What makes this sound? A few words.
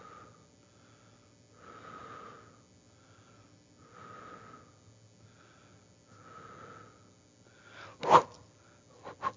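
breathing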